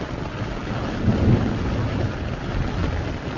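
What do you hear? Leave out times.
Heavy rain falling steadily on a tent, with low rolls of thunder now and then.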